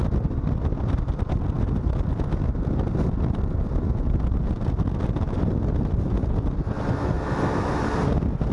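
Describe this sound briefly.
Wind buffeting the microphone over the steady running of a Yamaha XMAX 125 scooter on the move.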